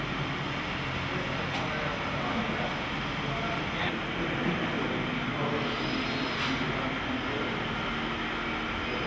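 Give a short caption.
Steady room ambience of a large hall: an even rumble and hiss with a faint low hum, broken by two faint clicks.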